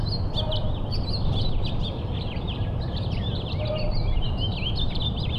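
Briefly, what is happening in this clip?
Many small birds chirping and chattering together in a dense, busy chorus.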